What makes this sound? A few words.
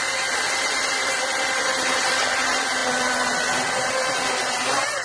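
chainsaw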